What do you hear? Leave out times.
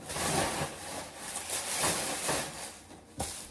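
Plastic packaging and wrapping rustling as it is handled and thrown away.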